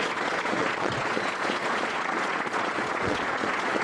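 Audience applauding: sustained clapping from many hands in a banquet room, steady and loud.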